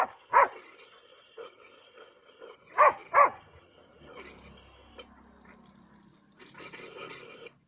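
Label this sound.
dog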